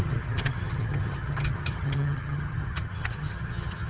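Scattered light metallic clicks and clinks of a tool and parts being handled as a Honda D16 engine's thermostat housing is put back together, over a steady low hum.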